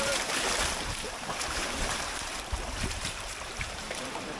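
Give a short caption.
Shallow seawater washing over a rocky reef flat, with feet splashing through it, in a steady wash of surf.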